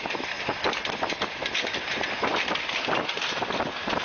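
Diesel locomotive running as it pushes a wedge snowplow along snow-covered track, heard as a steady, dense, crackly noise.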